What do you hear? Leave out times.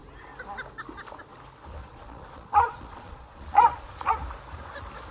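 A dog barking.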